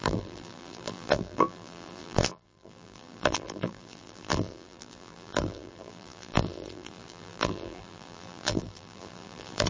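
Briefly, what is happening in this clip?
A Condor Pack Golok, a short, heavy machete-style chopper, chopping into a log.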